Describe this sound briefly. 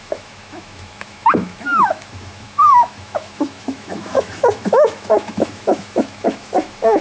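Young puppy whimpering: a few falling whines.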